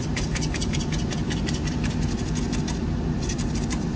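Paintbrush dabbing and scratching on paper as small grass marks are painted: faint, rapid, irregular little taps, with a short pause about three seconds in.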